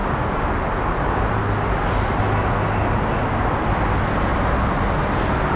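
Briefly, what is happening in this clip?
Steady roar of road traffic on a multi-lane highway.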